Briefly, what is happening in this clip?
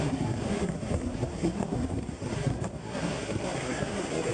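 Heavy surf breaking on a river-mouth bar: a steady, loud wash of waves, with wind buffeting the microphone.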